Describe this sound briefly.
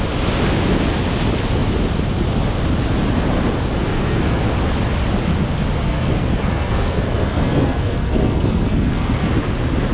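Strong wind buffeting the microphone over rough sea surf breaking: a loud, steady rushing noise, heaviest in the low end.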